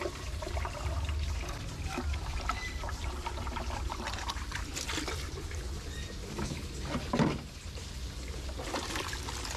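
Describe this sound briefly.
Running water trickling and splashing as glass fish containers are filled and rinsed.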